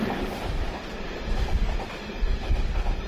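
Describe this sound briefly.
Freight train wagons rolling past, wheels clattering over the rail joints with irregular knocks.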